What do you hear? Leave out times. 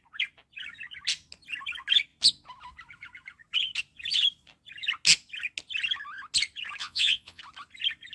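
Pet budgerigar chattering and warbling in a busy stream of quick chirps and squeaks.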